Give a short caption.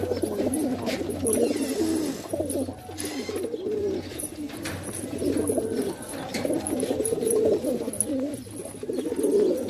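Several Madrasi pigeons cooing, their low coos overlapping without a break.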